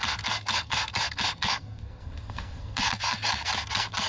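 Airsoft AK-105 replica rifle firing rapid strings of shots, about seven a second: one string stops about one and a half seconds in, and another starts a little over a second later and runs nearly to the end.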